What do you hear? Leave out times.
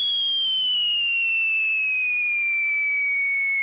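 Whistling ground fountain firework.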